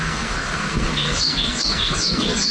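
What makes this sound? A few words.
songbird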